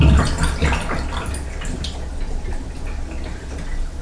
Soundscapes > Indoors
MACHAppl tcl washingmachine eofcycle with beep and birds EM272Z1
A TCL washing machine where, at the end of the cycle, a beep sounds accompanied by bird noises since I forgot to close the window.